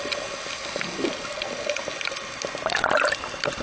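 Underwater sound picked up by a snorkeling camera: scattered clicks and crackles over a faint steady hum, with a short loud burst of bubbling and crackling about two and a half seconds in.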